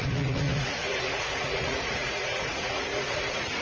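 A short, low hummed sound from a person's voice about a quarter of a second in, followed by faint steady background hiss.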